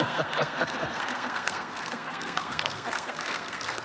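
Audience applauding, many hands clapping at once, with laughter mixed in during about the first second.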